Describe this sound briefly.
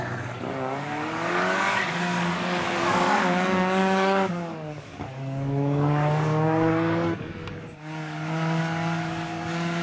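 Ford Sierra RS Cosworth's turbocharged four-cylinder driven hard on a circuit, heard from inside the cabin: the engine note climbs through the gears and drops again under braking, over and over, with short hissing bursts now and then.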